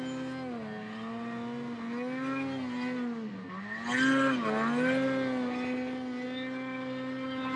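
Ski-Doo Summit snowmobile's two-stroke engine running at high revs while ploughing through deep powder, its pitch dipping briefly about half a second in, then dropping and surging back louder around three and a half seconds in as the throttle is worked, before holding steady again.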